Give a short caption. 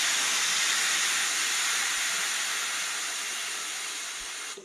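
Air hissing out through the valve of a Muck Truck power barrow's pneumatic tyre as it is partly deflated. After a few small clicks of handling the valve.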